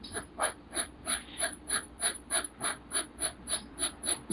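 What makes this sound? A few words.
marker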